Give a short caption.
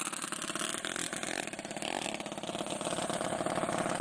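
Loud drag-racing car engines running.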